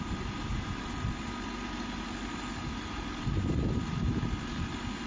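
Maxxi NDR 102L combine harvester engine running steadily, with a thin steady whine above a low rumble. The rumble surges louder for a moment about three and a half seconds in.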